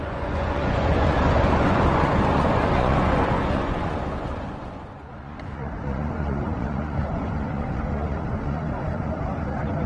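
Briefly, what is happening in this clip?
Diesel engine of an Ikarus 280 articulated city bus, a Rába-MAN six-cylinder, swelling loud as the bus pulls away and drives near.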